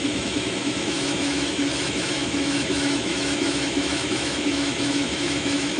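Anycubic Mega 3D printer printing: a steady fan hiss, with the stepper motors' whine breaking off and resuming about three times a second as the print head moves.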